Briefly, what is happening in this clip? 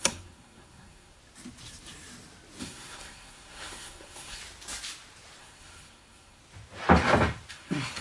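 Light clicks and knocks of hand tools and parts being handled on a drill press table.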